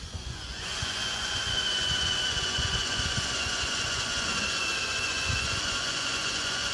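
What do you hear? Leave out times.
Old electric hand drill running as it bores a drain hole into the metal tube of a go-kart frame.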